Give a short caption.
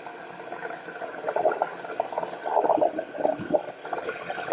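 Water sloshing and splashing against a small boat.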